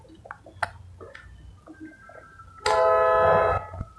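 A horn sounds once, a loud steady blast about a second long, starting and stopping abruptly about three seconds in. Before it come faint small clicks of eating by hand.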